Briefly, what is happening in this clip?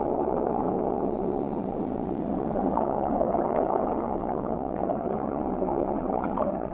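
Steady bubbling and rushing water: underwater aquarium ambience.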